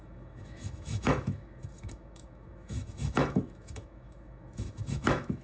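Chef's knife slicing a peeled Korean radish (mu) into thick rounds on a plastic cutting board. There are three strokes about two seconds apart, each ending in a sharp knock as the blade goes through and hits the board.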